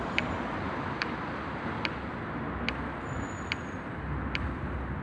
Stadtkern, Essen, Deutschland - essen, friedrich ebert str, traffic signs
An einer Ampelanlage mit akustischem Signal für sehbehinderte Menschen. Der Klang der klickenden Pulssignale in der stark befahrenen Verkehrssituation.
At a traffic sign with acoustic signals for blind people. The sound of the clicking puls signal inside the dense traffic situation.
Projekt - Stadtklang//: Hörorte - topographic field recordings and social ambiences